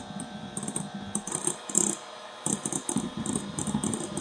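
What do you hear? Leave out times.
A spatula stirs chocolate cream in a glass bowl.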